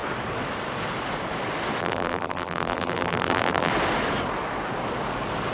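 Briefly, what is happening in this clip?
Wind and a rough sea.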